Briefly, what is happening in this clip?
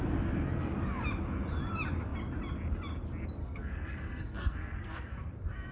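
A flock of ducks and gulls calling continually with short honks and quacks.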